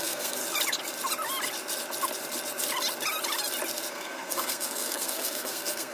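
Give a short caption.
Stir-frying in a nonstick wok: oil sizzling while a spatula scrapes and rubs across the pan, first over chopped shallots and later over clams, whose shells click and clatter as they are tossed in the sauce.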